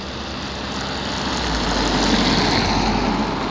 Sound effects > Vehicles
tampere car16
automobile, car, vehicle